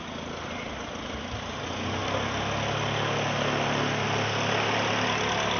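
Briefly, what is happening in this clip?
An engine running steadily at idle.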